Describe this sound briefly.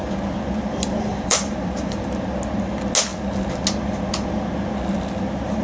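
A cat paws at a rubber band around a small paper-wrapped box, and the band snaps back against the box with sharp clicks.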